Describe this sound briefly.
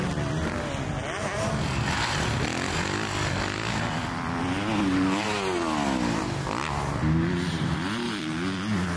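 Motocross dirt bike engines revving hard on the track, pitch climbing and falling repeatedly as the bikes accelerate and shift, with engine notes overlapping at times.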